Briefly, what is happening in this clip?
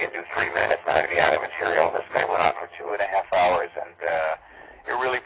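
Continuous conversational speech from a radio interview: men talking, with no other sound.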